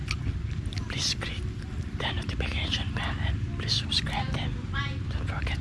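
Crunching and chewing a crisp cracker close to the microphone, in irregular short bursts, over a steady low rumble.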